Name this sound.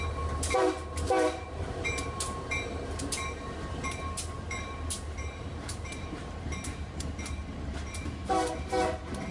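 freight train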